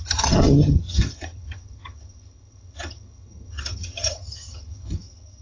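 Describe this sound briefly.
Spotted doves and a sparrow pecking grain off a feeder ledge: irregular sharp taps of beaks on the surface.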